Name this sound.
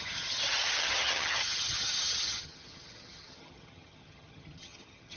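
sizzling steak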